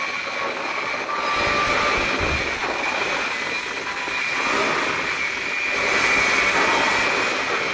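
Press-type die spotting machine running, its hydraulics giving a steady high whine over a hiss while the upper platen swings over.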